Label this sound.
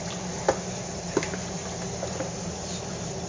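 tap water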